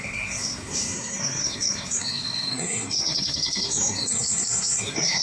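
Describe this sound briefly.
A songbird singing.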